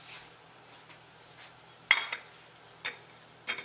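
Ceramic plates clinking together three times as a plate of toast is set down on a stack of plates, the first clink the loudest.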